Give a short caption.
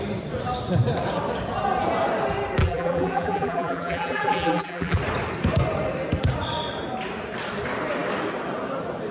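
Volleyballs being struck and bouncing on a hardwood gym floor, with sharp slaps echoing around a large gymnasium, over players' calls and chatter.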